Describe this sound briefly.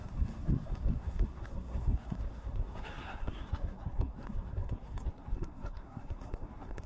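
Running footsteps on pavement, a quick steady beat of footfalls with the microphone jostled at each stride.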